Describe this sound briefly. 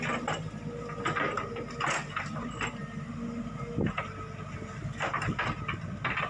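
Hydraulic excavator's diesel engine running steadily as the bucket digs and dumps wet mud.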